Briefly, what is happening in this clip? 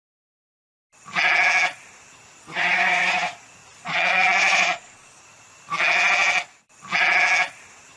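A goat bleating again and again.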